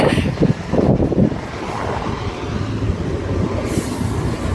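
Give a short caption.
A motor vehicle going past.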